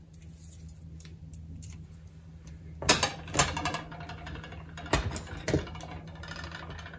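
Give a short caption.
Handling clatter of thin steel coat-hanger wire and a plastic strip connector on a wooden tabletop: irregular sharp clicks, taps and light rattles as the wires are fitted and a small screwdriver works the connector's screws.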